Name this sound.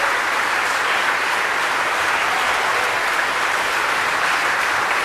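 audience applause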